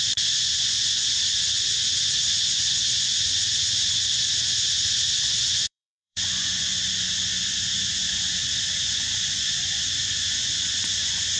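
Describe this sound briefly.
Loud, steady chorus of insects droning in several high bands.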